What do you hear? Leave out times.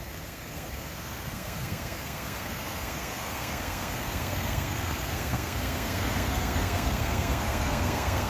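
Heavy storm surf breaking and washing, with the rush of seawater spilling over a seawall and across a flooded patio.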